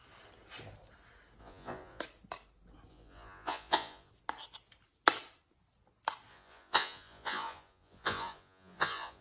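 A metal spoon tapping and scraping against a plate as rice is scooped up for spoon-feeding, about a dozen sharp clicks at uneven intervals.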